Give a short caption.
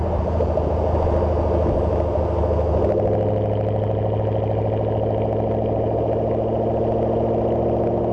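2008 Ford Mustang GT's 4.6-litre V8 exhaust through newly fitted GT500KR/FR500S mufflers, heard close at the tailpipe while driving.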